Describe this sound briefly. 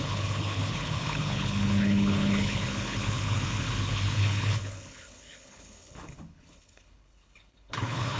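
Arcelik 7103 front-loading washing machine tumbling a wet load: steady motor hum with water sloshing and a few sharp clacks.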